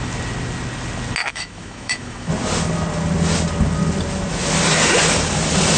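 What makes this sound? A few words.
tableware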